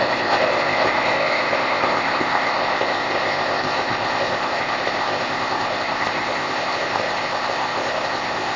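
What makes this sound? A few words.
sewing machine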